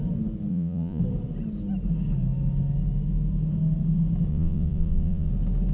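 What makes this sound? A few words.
car engine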